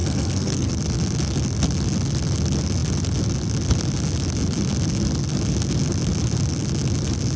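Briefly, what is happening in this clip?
Cabin noise inside a Boeing 747 on its takeoff roll: the four jet engines running in a steady deep rumble with a steady high whine over it. A few small knocks sound now and then.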